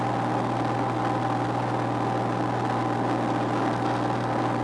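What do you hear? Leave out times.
Single-engine propeller aircraft's piston engine and propeller droning steadily in flight, heard from inside the cockpit.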